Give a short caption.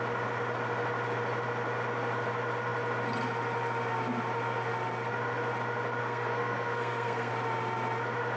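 A 13x40 metal lathe switched on and running steadily, a constant hum of motor and gearing with several steady whining tones.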